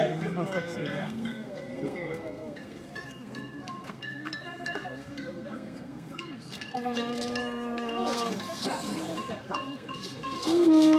Lithuania, Kernave, Festival of Experimental Archaeology
18th International Festival of Experimental Archaeology „DAYS OF LIVE ARCHAEOLOGY IN KERNAVĖ“, walk through the site